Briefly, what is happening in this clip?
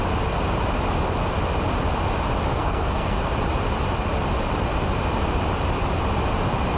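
Microlight trike in steady cruise: its engine and pusher propeller running at a constant pitch, mixed with heavy wind rush on the wing-mounted camera's microphone.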